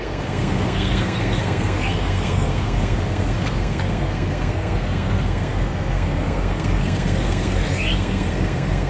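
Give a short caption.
A huge flock of great-tailed grackles calling all at once: a dense din of chatter crossed by many sharp, rising and falling whistles.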